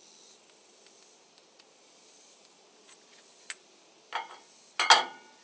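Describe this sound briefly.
Steel parts clinking as hardened steel bushings are handled and fitted to a hydraulic swing cylinder: a few light clicks.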